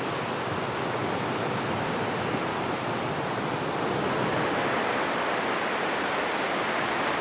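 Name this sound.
ocean surf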